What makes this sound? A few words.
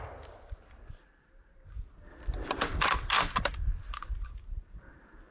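gunshot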